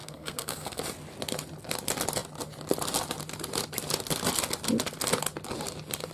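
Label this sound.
plastic packaging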